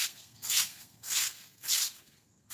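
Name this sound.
broom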